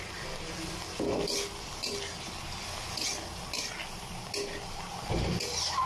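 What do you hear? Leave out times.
A black slotted spatula stirring diced chicken and onions in hot oil in a metal pan, with irregular scrapes and knocks against the pan.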